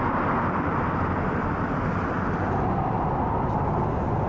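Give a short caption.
Steady outdoor street ambience: a constant hum of road traffic with no distinct events.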